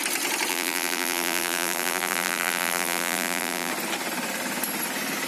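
Swaraj 717 mini tractor's single-cylinder diesel engine running with a rapid, even knock, pulling a loaded trolley.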